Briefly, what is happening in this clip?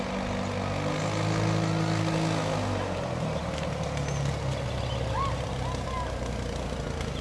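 Sport go-kart buggy's engine running as it drives up the street toward the listener, growing steadily louder, its pitch rising and falling as the throttle changes.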